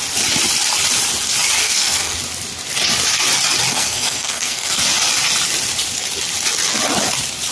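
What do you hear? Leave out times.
Hamburger patties sizzling in their rendered fat on a griddle, a steady hiss.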